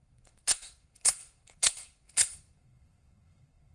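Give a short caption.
Spring-loaded out-the-front (OTF) knife firing its blade out and back in with the slide button, each stroke a sharp snap. There are seven snaps: one alone.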